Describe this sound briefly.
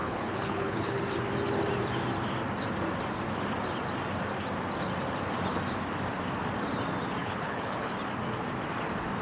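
A flock of birds chattering, many short high calls overlapping without pause, over a steady low rumble.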